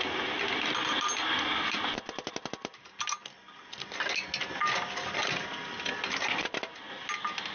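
Grease gun greasing the front suspension fittings: sharp metallic clicks and rattles from the gun and its hose coupler, with fast runs of clicking about two seconds in and again near the end.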